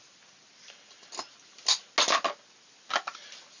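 Hard plastic wrestling action figure clicking and clacking as its spring-loaded rocker action is pushed down and snaps back, with knocks as it is set on the table. About six short sharp clicks, the loudest around two seconds in.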